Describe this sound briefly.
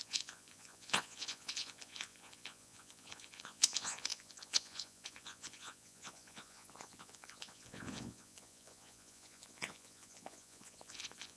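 A silver tabby cat crunching dry kibble from a plate, in spells of rapid, sharp crunches with short pauses between them.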